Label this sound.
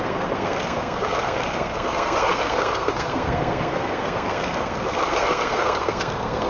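waves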